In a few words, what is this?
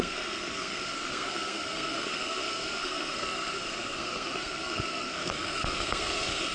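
ocean surf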